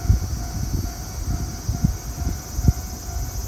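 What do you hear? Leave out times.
Cicadas droning steadily, with gusts of wind buffeting the microphone in low rumbles and a faint steady tone underneath.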